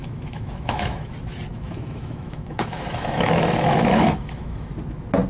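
Handling sounds from opening a sealed cardboard case of trading-card boxes: a few light clicks and knocks, a rustling scrape of about a second midway, and a sharp click near the end.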